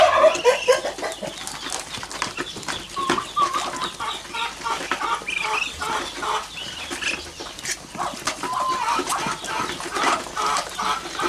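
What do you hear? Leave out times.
A flock of young Muscovy ducks calling with many short peeps and trills while they feed.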